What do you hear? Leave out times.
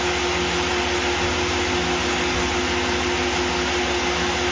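Tormach PCNC 1100 CNC mill spindle running steadily as an end mill cuts sheet stock under flood coolant.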